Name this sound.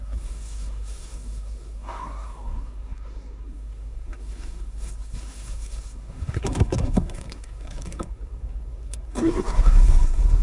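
car engine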